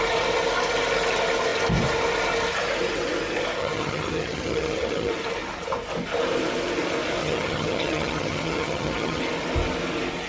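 Kitchen faucet running steadily into the sink as dishes are rinsed, with a dull knock about one and a half seconds in and another near the end.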